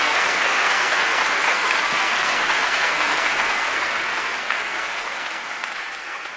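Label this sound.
audience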